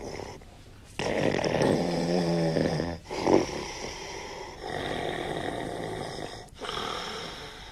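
Heavy snoring: a run of rasping snores, one about every one to two seconds, with a deeper, pitched snore around a third of the way in.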